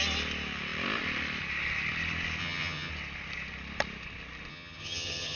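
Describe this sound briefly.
Motocross dirt bike engine heard from a helmet-mounted camera, revving on and off the throttle.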